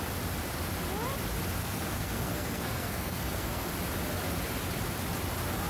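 Steady rushing outdoor background noise, even and unbroken, with a short rising chirp about a second in.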